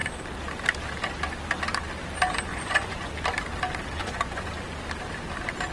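Light rain falling on a tiled roof: scattered single drops tapping at irregular intervals, some with a short pitched tink, over a steady hiss.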